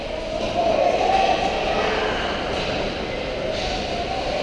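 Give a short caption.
Steady rumbling noise of an indoor ice hockey rink during play, picked up through the glass behind the net, with faint voices in it.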